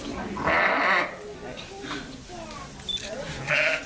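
Sheep bleating: one loud, wavering bleat about half a second in, and a shorter one at the end.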